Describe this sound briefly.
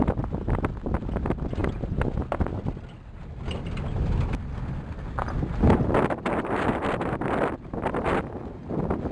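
A vehicle driving on a rough gravel road: a steady low rumble of engine and tyres, with frequent knocks and rattles from the body jolting over stones, heard from inside the cabin.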